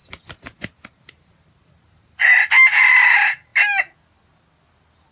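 Red junglefowl rooster crowing once: a short crow of about a second and a half, ending in a clipped final syllable. It is preceded by a quick run of about seven sharp taps.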